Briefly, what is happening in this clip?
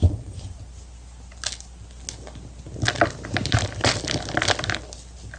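Compacted powder blocks crunching and crumbling as fingers squeeze them apart, with loose powder sifting down. The crackling comes in irregular handfuls separated by quieter pauses.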